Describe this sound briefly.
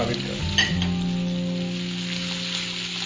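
Sausage slices, onion and green chillies sizzling in a non-stick frying pan as tomato wedges are tipped in and stirred with a wooden spoon.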